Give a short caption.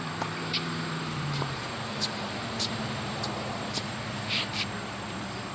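Tennis rally on a hard court.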